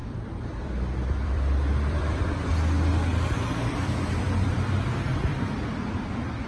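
Low rumble of passing road traffic that swells about one and a half seconds in and eases off near the end.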